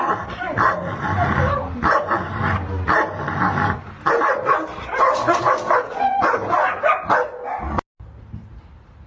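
A dog barking and yipping rapidly and without pause, worked up by food held out just beyond its kennel cage; the barking cuts off suddenly near the end.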